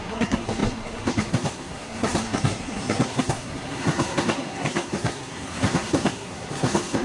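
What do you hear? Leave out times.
Diesel-electric locomotive 4307 of an oil tank train approaching and passing, its engine drone growing louder.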